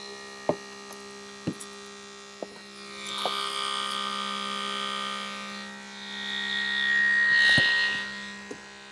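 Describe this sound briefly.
Battery-powered Holmatro hydraulic rescue cutter cutting through a car's roof pillar: a few handling clicks.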